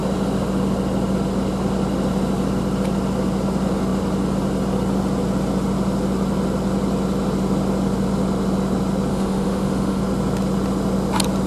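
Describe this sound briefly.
Large wind turbine running, heard from near its base: a steady machine hum with one strong low droning tone and fainter higher tones above it.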